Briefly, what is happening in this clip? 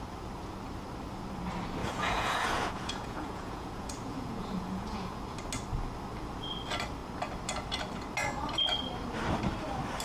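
Scattered metallic clicks and clinks of a metal mounting bracket and its hardware being worked by hand onto a mailbox post's arm.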